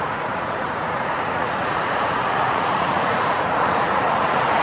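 Steady highway traffic noise of cars driving past, a continuous rushing of tyres and engines that swells slightly toward the end.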